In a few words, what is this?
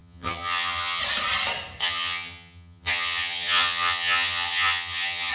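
wok frying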